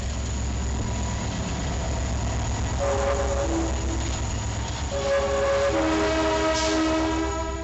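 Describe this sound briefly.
Diesel-hauled ore train passing close, with a steady low rumble of engine and wheels.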